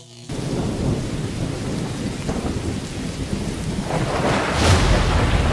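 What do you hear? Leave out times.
Thunderstorm.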